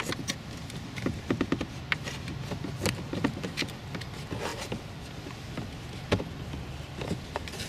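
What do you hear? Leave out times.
Scattered clicks, taps and light rattles of hard plastic as a Toyota RAV4 power window master switch panel is handled and pressed back into the door armrest, over a steady low hum.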